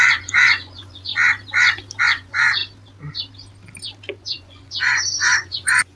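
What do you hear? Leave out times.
Birds calling.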